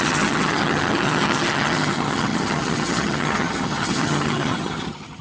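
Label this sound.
firework fountain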